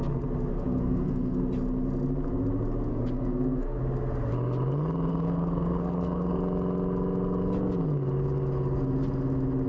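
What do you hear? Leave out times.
2021 Nissan Titan Pro-4X's 5.6-litre V8 heard at the exhaust tip through Flowmaster Super 10 mufflers joined by an X-pipe, while driving.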